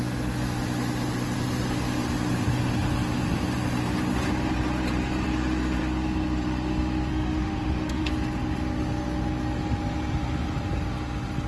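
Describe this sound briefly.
John Deere garden tractor's engine running steadily while it drives a front-mounted rotary broom sweeping dead thatch out of a lawn.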